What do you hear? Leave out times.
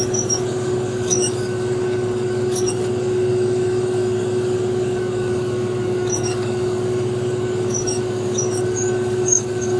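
Motor grader's diesel engine running, heard first from outside as the machine works.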